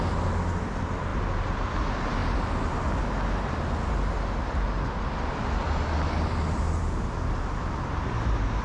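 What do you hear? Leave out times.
Road traffic on a city boulevard: a steady wash of tyre and engine noise.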